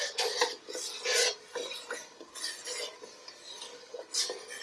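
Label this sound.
spoon stirring pot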